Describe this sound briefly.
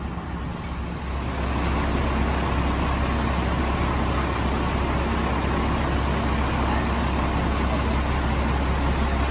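Hojo Railway diesel railcar engines running with a steady low hum.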